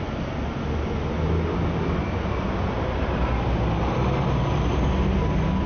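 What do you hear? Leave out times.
City street traffic.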